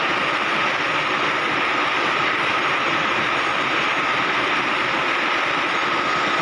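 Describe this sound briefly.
Machinery running steadily: a constant loud drone with a steady hum in it.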